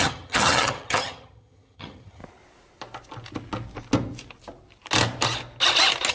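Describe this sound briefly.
Metal tool work on a Caterpillar D4's transmission case: clanks and clicks of hand tools on the linkage, with short runs of a cordless drill/driver.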